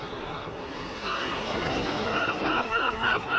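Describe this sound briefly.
Sea surf washing steadily against the sea wall.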